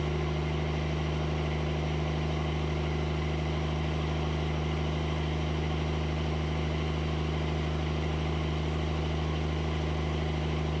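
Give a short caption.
Mack semi truck's diesel engine running steadily under way, a loud even drone.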